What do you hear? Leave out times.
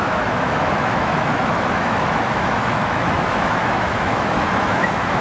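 City street traffic: a steady wash of passing cars.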